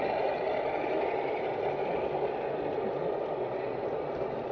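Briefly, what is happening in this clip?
Model train running past on the layout track: a model diesel locomotive hauling hopper wagons, a steady rumble of wheels on rail that slowly fades as the train moves away.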